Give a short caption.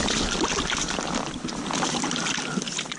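Irregular rustling, small clicks and light splashing at an ice-fishing hole as a minnow-baited jig is handled and lowered into the water.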